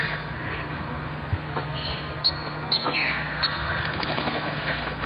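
Long-tailed ducks calling: a string of short calls, some gliding in pitch. Two sharp clicks about two seconds in are the loudest sounds.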